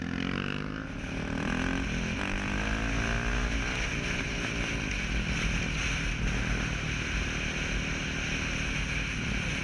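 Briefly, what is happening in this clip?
KTM supermoto's single-cylinder engine pulling hard on the road.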